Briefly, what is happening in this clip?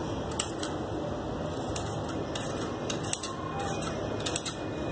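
Large steel dressmaker's shears cutting through cloth.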